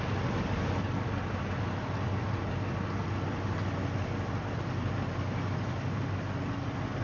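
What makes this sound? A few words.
ship engine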